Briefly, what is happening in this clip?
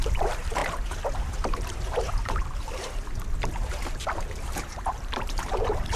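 Wind buffeting the microphone.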